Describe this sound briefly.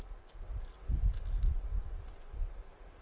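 Small clicks and taps of a screwdriver and plastic parts being handled as a plastic pest-repeller housing is taken apart, over low handling rumble.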